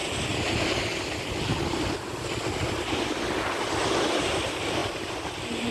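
Sea surf washing on a beach, with wind rumbling on the microphone.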